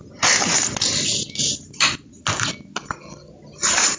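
Kitchen utensil handling: a few short scraping swishes, about half a second in and again near the end, with light knocks in between.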